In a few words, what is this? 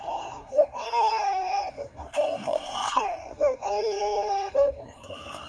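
baby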